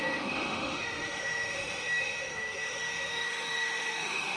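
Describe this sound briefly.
Full-metal Kirby G4 upright vacuum cleaner with a 10-blade aluminum fan running steadily while vacuuming shampooed carpet: a constant high whine from the motor and fan over the rush of air.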